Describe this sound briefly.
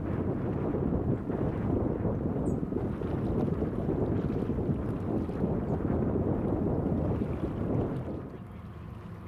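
Wind buffeting an outdoor microphone.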